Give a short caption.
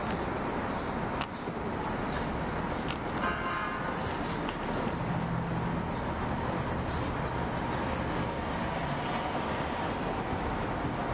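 Fire apparatus pulling out into traffic: a heavy fire engine's diesel running under loud steady traffic noise.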